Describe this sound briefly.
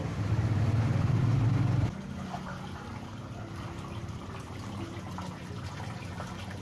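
Floodwater sloshing and splashing as someone wades through ankle-deep water inside a flooded house.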